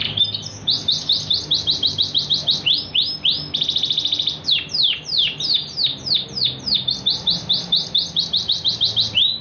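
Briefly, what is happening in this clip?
Domestic canary singing: long runs of fast rolling trills of rapidly repeated notes.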